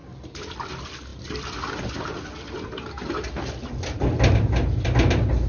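Water buffalo being hand-milked into a steel bucket: jets of milk hiss into the pail about twice a second as the hands squeeze the teats in turn. A low rumble swells up in the middle and is the loudest part.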